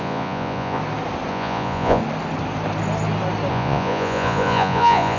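Street traffic with a steady engine hum from a car close by, and brief voices about four to five seconds in.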